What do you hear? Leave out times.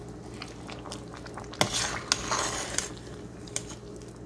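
Metal spoon scraping and knocking against a metal pot while stirring a liquid stew, in scattered strokes with pauses between them.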